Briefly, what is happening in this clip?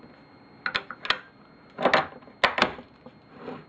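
Sharp metallic clicks and clacks of an Arisaka bolt-action rifle's bolt and action being worked and handled, in several quick clusters.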